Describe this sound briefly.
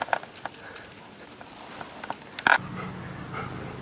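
Lab-shepherd mix dog panting close to the microphone.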